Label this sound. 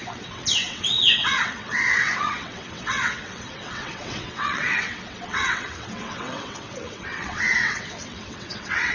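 crow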